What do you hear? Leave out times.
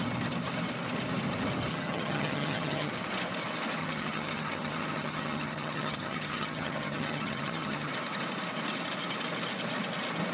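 Motorized rail cart running along the track: its small engine runs steadily under a continuous rattle of the wheels on the rails.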